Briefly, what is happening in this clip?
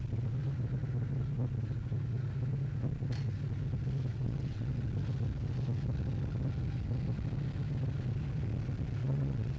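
Gemini roller coaster train running along its track, heard from onboard: a loud, steady deep rumble of the wheels on the rails, with a few faint clacks.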